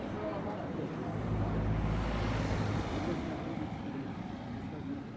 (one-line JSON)
{"title": "Str. Principala, Com. Cerasu, Prahova, Cerașu, Romania - Sunday fair", "date": "2015-10-18 13:00:00", "description": "Walking through a Sunday fair. Recording made with a Zoom h2n.", "latitude": "45.32", "longitude": "26.04", "altitude": "543", "timezone": "Europe/Bucharest"}